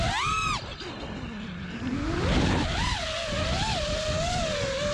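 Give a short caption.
FPV quadcopter's brushless motors and propellers whining, recorded from the drone itself.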